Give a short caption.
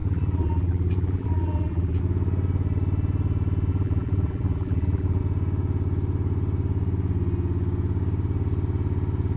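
A vehicle engine running steadily with a low, even hum.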